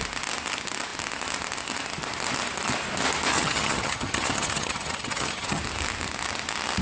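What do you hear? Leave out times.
Many fireworks and firecrackers going off across the city at once: a dense, unbroken crackle of overlapping pops and bangs.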